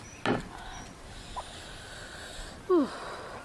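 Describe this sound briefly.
Eating at a bowl with chopsticks.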